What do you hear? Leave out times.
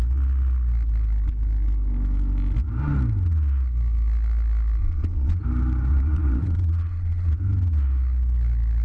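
Jet ski engine running at low speed, its note dipping and picking up again a few times as the throttle is eased and reapplied.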